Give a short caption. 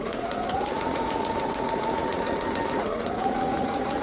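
Electric sewing machine stitching a seam through fabric and foundation paper.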